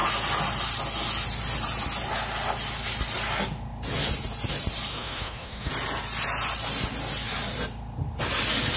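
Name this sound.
steam cleaner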